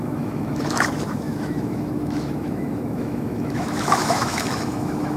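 Calm lakeshore ambience: a low, steady wash of light wind and gently lapping water, with a faint steady hum and two brief soft sounds, one about a second in and one near four seconds.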